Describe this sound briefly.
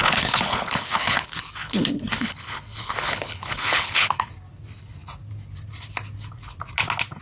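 Paper rustling and crinkling as a notebook and newspaper are handled and shifted, coming in bursts.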